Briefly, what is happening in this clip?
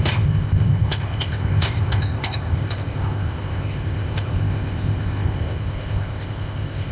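A steady low rumble.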